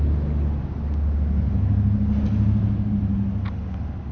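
A motor vehicle passing on the street, its engine hum swelling from about a second in and fading near the end, over a steady low traffic rumble. There is a brief high chirp near the end.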